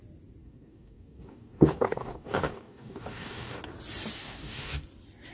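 Clear plastic helmet display case set down on a table with a sharp knock, followed by rustling and sliding of nitrile-gloved hands over the case and tabletop, and a soft thump near the end.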